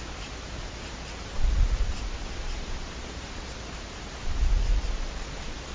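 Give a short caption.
HB graphite pencil sketching on drawing paper: faint, light scratching strokes.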